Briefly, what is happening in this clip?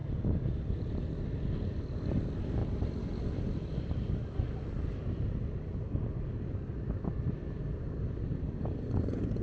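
City traffic and road noise from a ride through town streets: a steady rumble of engines and tyres.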